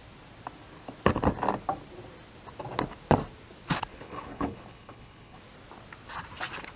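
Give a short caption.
Ford Focus MK2 plastic headlight housing being handled and set into its mounting: a string of irregular plastic knocks, clicks and scrapes in three bouts, with quiet gaps between.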